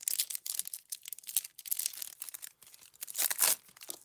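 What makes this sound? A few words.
card pack wrapper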